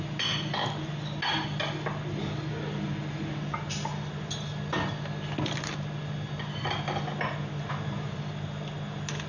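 Glass bowl clinking and tapping against an aluminium pressure cooker as powdered spices are shaken out of it into the pot: about ten scattered light knocks over a steady low hum.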